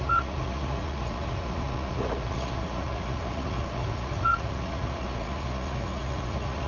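Creality CR-10S Pro touchscreen giving two short beeps about four seconds apart as it is tapped, over a steady mechanical hum.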